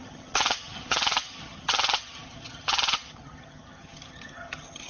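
Airsoft rifle firing four short full-auto bursts of rapid clicks within about three seconds, the first the briefest.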